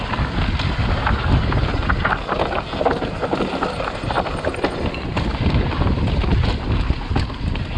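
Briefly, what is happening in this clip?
Wind rushing over the microphone on a fast mountain-bike descent, over the steady rumble of knobbly tyres on a dirt trail, with frequent sharp rattles and knocks from the Orange Stage 6 full-suspension bike as it hits bumps and roots.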